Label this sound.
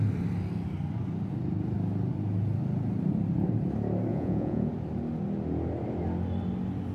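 road traffic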